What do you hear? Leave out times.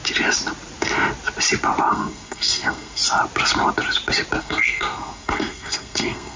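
A man speaking in a whisper, in short phrases with brief pauses.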